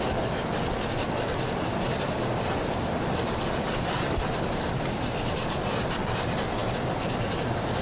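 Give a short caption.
Steady rain with a wood fire crackling in a fireplace, and someone writing on paper, a scratchy sound that comes and goes.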